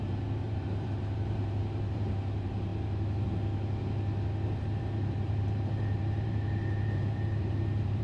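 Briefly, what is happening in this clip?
JR Shikoku 1000 series diesel railcar running, its engine giving a steady low hum.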